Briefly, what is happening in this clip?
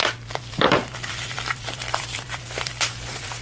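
Packaging around a mailed fingerboard deck being unwrapped by hand.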